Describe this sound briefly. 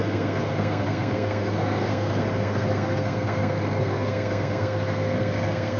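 LOVOL combine harvester running while harvesting: a steady engine drone with a constant high whine above it, unchanging throughout.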